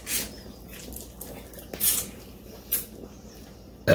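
Mouth noises of a person eating crab with his hands: about five short slurping and sucking sounds spaced a second or so apart.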